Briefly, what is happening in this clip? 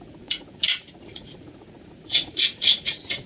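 Small hard parts being handled: an irregular run of sharp clicks and short, high scraping strokes.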